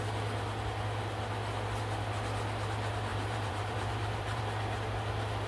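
Steady low hum under a soft even hiss, the constant background noise of a small room, with one brief click just after the start.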